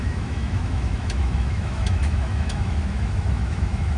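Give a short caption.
Steady low rumble inside a Boeing 777-300ER cabin on the ground before takeoff.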